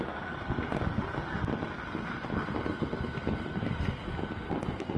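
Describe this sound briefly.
Many fireworks and firecrackers going off across a city at once: a dense, unbroken mass of pops, cracks and distant booms with a constant low rumble.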